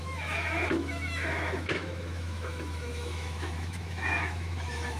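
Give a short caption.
Wheeled excavator's diesel engine running with a steady low drone while the bucket works the soil.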